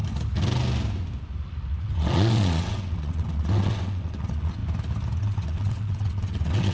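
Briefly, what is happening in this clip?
Sand drag racing vehicles' engines revving.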